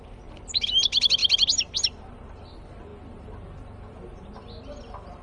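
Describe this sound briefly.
Caged European goldfinch singing.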